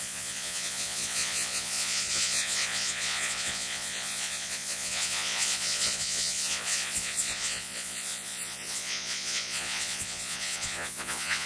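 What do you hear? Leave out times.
Compressed air hissing from an air-gun nozzle as it blows dust out of a nearly clogged tractor air filter element. The hiss wavers in level.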